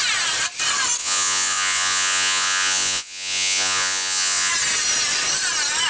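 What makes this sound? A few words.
angle grinder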